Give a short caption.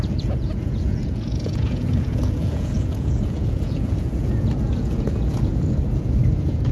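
A flock of racing pigeons feeding at close range: wings flapping and short scuffling taps as they jostle, over a steady low rumble.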